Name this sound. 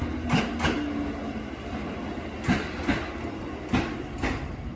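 train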